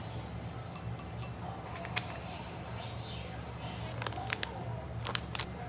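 Chopsticks, a lunch box and a spoon being handled on a countertop: scattered light clicks and taps, the sharpest in a cluster about four to five seconds in, over a low steady hum.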